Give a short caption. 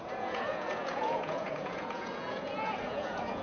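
Many voices shouting and calling out at once, overlapping without a break: the chatter of players and supporters at a baseball game.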